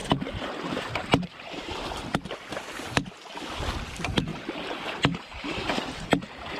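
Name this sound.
wading footsteps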